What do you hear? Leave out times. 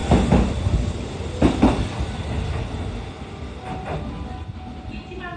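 Kintetsu 80000 series Hinotori limited express pulling out past the platform.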